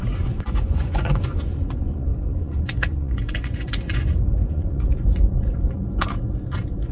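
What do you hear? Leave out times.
Close-up crunching and chewing of hard-shell fried fish tacos, with several louder crunchy bites spread through, over the steady low rumble of an idling car.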